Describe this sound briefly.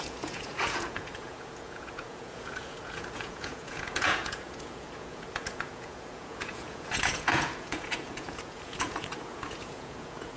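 Plastic stepper-motor cable connectors being handled and fitted onto a stepper driver, giving a handful of short, sharp clicks and knocks with long pauses between them.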